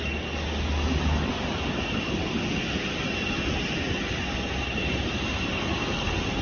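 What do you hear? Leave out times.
Airliner jet engines running at an airport apron: a steady rumble with a thin high whine held on one pitch, growing gradually louder.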